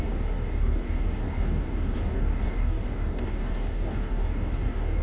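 Steady low rumble of a parked minivan's idling engine heard from inside the cabin, with a few faint clicks.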